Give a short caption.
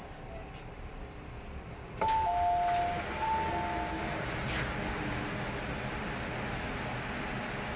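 MTR M-train stopped at a platform, its equipment running with a steady hum.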